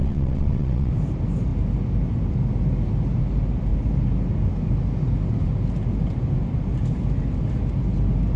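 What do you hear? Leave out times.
Jet airliner cabin noise on final approach: a steady, unbroken roar of engines and rushing air, heavy in the low range, heard from a window seat.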